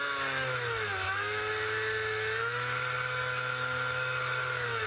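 Mercedes Formula One car's V8 engine running at steady, raised revs while stationary in first gear with the clutch held, during a clutch bite-point finding procedure. The note dips about a second in, holds steady, then drops away just before the end.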